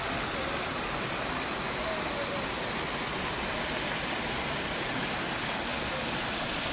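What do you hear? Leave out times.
Small waterfall spilling over rock ledges into a creek pool: a steady, even rush of falling water.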